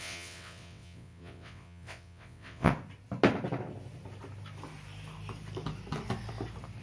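Kitchen items being handled on a counter: two sharp knocks about three seconds in, then lighter taps and clatters, over a low steady hum.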